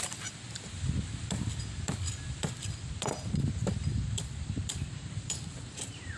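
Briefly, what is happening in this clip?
Machete blade chopping into the husk of a young green coconut.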